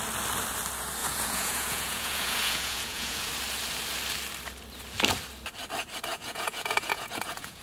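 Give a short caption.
Scattered knocks of wood and steps in dry forest leaf litter.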